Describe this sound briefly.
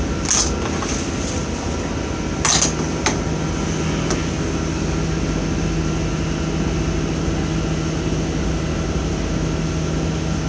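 Irregular sharp taps and clicks of drawing tools and small objects being set down and handled on a tabletop, over a steady low hum.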